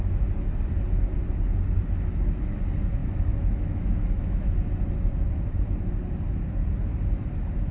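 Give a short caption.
Steady low engine rumble with a faint constant hum over it, unbroken throughout.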